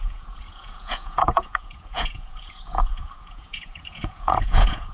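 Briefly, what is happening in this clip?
Water sloshing and splashing around a camera at the surface.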